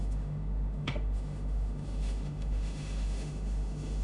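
Bubble-wrap packaging rustling and crinkling as a wrapped box is handled and pulled out, with two sharp clicks about a second apart near the start. A steady low hum pulses underneath, about twice a second.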